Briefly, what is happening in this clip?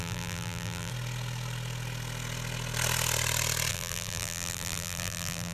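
Heavy German WWII armoured vehicle's petrol engine idling steadily, its tone shifting abruptly a few times.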